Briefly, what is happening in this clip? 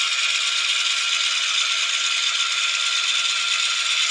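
Sampled EMD 16-567C non-turbocharged diesel engine sound played by an ESU LokSound 5 Micro decoder through a tiny 8x12 mm speaker in an N scale SD7. It sounds thin and rattly with no bass, steady.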